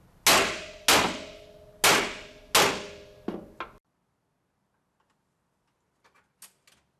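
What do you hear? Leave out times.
Mallet blows seating a drawer bottom into a Grass ZBox metal drawer frame: a few light knocks.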